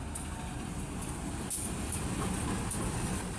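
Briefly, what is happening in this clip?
CC 203 diesel-electric locomotive hauling a passenger train, drawing near and passing close, its engine and wheel rumble growing louder.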